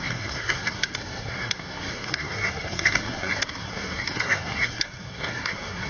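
Footfalls of a crowd of runners on an asphalt road, heard as irregular sharp taps a few tenths of a second apart over a steady low rumble from a camera carried along at a run.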